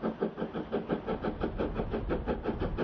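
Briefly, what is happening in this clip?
Taff Vale Railway Class 02 No. 85, an 0-6-2 tank steam locomotive, hauling a loaded goods train: a steady, even rhythm of exhaust beats from its chimney as it works under load.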